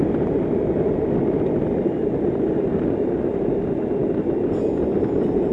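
Steady rumble of wind and road noise from a Honda Gold Wing motorcycle cruising at road speed.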